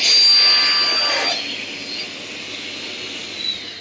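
Felder table saw with a 250 mm, 60-tooth alternate-top-bevel crosscut blade cutting across a parquet board. The cut starts about a quarter second in and lasts about a second and a half, then the blade runs free with a steady whine that fades away near the end.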